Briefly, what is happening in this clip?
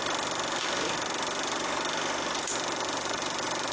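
Two film projectors running with a steady mechanical whir and fast, even flutter, with a handful of sharp clicks scattered through.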